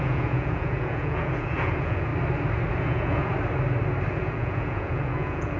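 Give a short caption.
Steady background rumble with no distinct events.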